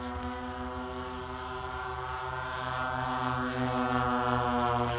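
P-38 Lightning flying overhead, its twin engines droning steadily with a pulsing beat, growing louder toward the end as it comes closer.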